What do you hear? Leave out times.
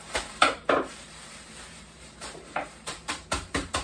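Kitchen knife chopping toasted bread slices inside a plastic bag on a wooden cutting board to make breadcrumbs.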